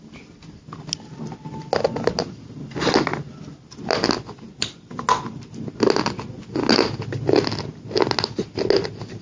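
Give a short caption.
Slate pencil pieces being bitten and chewed.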